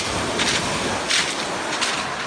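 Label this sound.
footsteps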